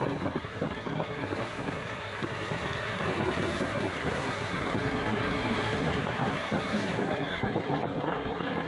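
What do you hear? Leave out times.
A fishing boat's engine runs with a steady hum, over rushing wind and water.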